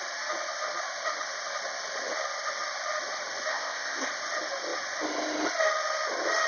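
Variable-speed mini lathe turning down an aluminum bar with an indexable carbide insert, the tool feeding along the bar: a faint steady hiss of the cut with a light whine from the machine and a few small ticks from the chips. The sound cuts off suddenly at the end.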